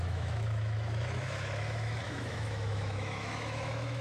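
Tank driving past at close range, its engine running steadily with a deep, low drone.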